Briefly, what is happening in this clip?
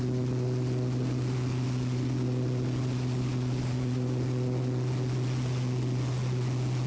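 Engine and propeller of a low-flying agricultural crop-spraying airplane holding a steady drone at cruise power, with rushing air, heard from a camera mounted on the aircraft.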